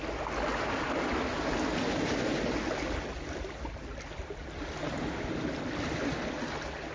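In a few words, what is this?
ocean waves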